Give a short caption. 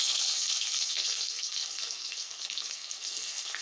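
Chopped onions frying in hot oil with fennel seeds in an iron kadai, just after being tipped in: a loud, steady sizzling hiss that eases a little, with a few brief clicks.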